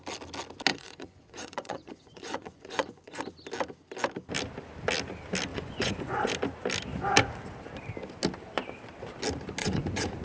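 Yakima snaparound clamps and bolt hardware being fitted around a round roof crossbar: a dense, irregular run of sharp clicks and clacks, about two to four a second, with a few short squeaks in the middle.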